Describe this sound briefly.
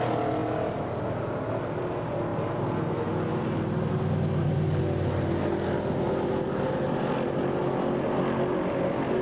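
Dirt modified race cars' V8 engines running on the track, several at once, their pitch rising and falling as the cars pass.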